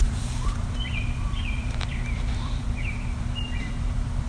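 Birds chirping faintly in the background, a few short stepped calls, over a steady low hum. A sharp click comes just after the start and a fainter one about two seconds in.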